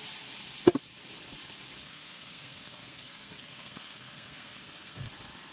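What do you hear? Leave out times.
Chicken thighs frying in a hot ridged cast-iron grill pan.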